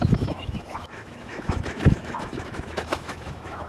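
Footsteps on wooden stairs, an irregular run of knocks, loudest in the first half-second and then fainter as they move away.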